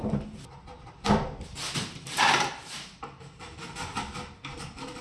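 Sharp knocks and handling noise from a laminate-faced plywood cabinet shutter being worked on a bench, three of them, the loudest a little past halfway. These are followed by lighter scraping strokes as a cutter trims the laminate along the shutter's edge.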